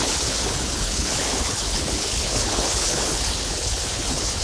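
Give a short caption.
Small wind-driven waves lapping and washing over a pebbly lakeshore: a steady rippling wash that swells and eases, with a low rumble of wind underneath.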